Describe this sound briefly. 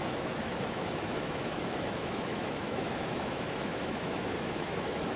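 Fast, shallow river rapids rushing and churning over rocks: a steady, unbroken whitewater noise at an even level.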